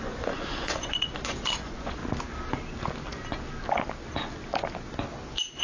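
Close-miked mouth sounds of eating a white-chocolate-coated red velvet snack: chewing with small crunchy clicks, then sips of water through a straw from a glass, with a few light clinks of the glass.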